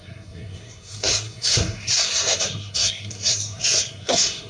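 A hand rubbing and mixing ground fish-feed pellet meal in a plastic bowl while water is added a little at a time, dampening it into bait dough. The strokes come about three a second, starting about a second in, with one louder stroke near the end.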